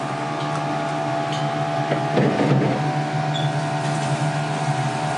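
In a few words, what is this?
machine hum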